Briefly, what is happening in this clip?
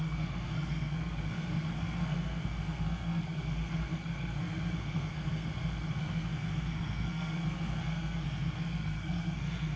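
Piper PA-25-235 Pawnee's Lycoming O-540 six-cylinder piston engine and propeller droning steadily in flight, heard from inside the cockpit.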